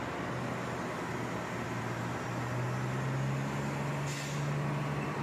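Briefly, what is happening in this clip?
Diesel engines of a log-handling excavator and a terminal tractor running, a steady mechanical din.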